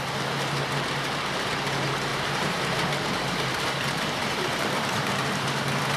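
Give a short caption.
OO gauge model trains running along the layout track: a steady rolling rumble of small wheels on rail with a low motor hum.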